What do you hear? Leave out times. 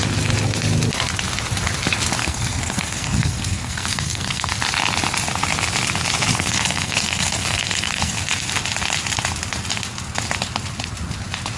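Dry grass and brush burning in a spreading field fire.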